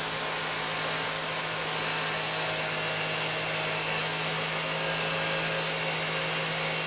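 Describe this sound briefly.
14-inch high-speed abrasive cut-off saw, its thin abrasive wheel grinding through steel square tubing: a loud, continuous grinding with a steady high whine from the spinning wheel.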